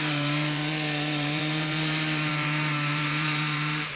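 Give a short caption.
Kawasaki 440cc two-stroke snowmobile engine in a go-kart revving up and held at high, steady revs.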